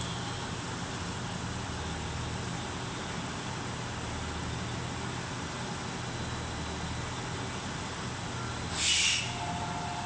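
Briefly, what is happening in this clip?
Diesel railcars idling at a station platform with a steady low hum.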